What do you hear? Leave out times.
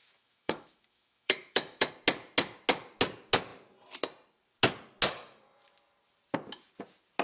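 Hammer tapping a ball bearing that went in crooked down into its bore in the heated aluminum crankcase of an '06 Kawasaki KX250F, sharp metallic knocks.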